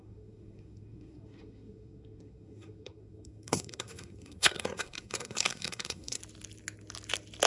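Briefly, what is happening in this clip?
Plastic piping bags crinkling and tearing as slime is squeezed and peeled out of them, in several short bursts of crackling.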